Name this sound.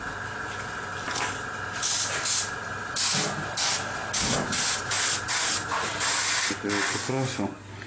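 airbrush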